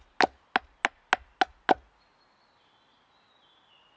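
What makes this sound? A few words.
hatchet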